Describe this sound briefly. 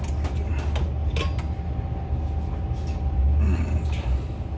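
Hands handling a conventional fishing reel and its braided line, giving a few sharp clicks and light rustles over a steady low hum with a faint constant tone.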